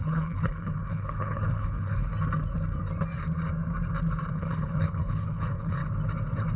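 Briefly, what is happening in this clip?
Onboard sound of a small electric Power Racing Series kart driving at speed: a steady motor and drivetrain drone with constant rattling and clattering from the chassis as it runs over the track.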